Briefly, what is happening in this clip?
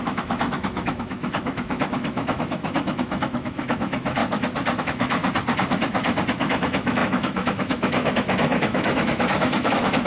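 A 762 mm narrow-gauge C2 class 0-8-0 steam locomotive working toward the listener with a coal train: rapid sharp exhaust beats and mechanical clatter over steam hiss, growing steadily louder as it approaches.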